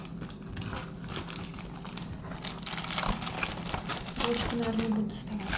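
Paper burger wrappers and cardboard fast-food packaging crinkling and rustling in quick, irregular crackles as burgers are unwrapped.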